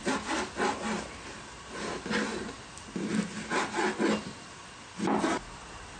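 Chef's knife sawing through raw beef sirloin on a plastic cutting board: several short scraping strokes in three bursts, each ending with the blade tapping the board, then one sharper knock about four and a half seconds in.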